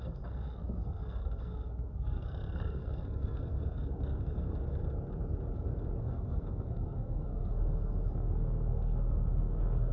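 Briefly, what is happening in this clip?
A car driving along a town street, heard from inside the cabin.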